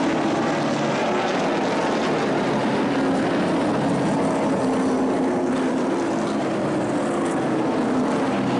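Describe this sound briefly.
Several short-track race trucks' engines running hard together as the pack laps the oval, their pitches rising and falling as they accelerate down the straights and lift for the turns.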